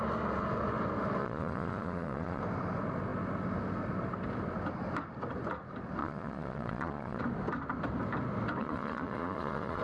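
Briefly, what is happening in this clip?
JCB telescopic wheel loader's diesel engine working while loading muck into a spreader.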